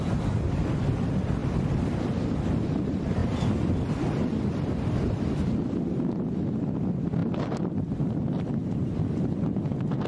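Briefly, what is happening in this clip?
Wind buffeting a moving camera's microphone, a steady low rumble as the camera travels along the runway with the cyclists beside a landing human-powered aircraft.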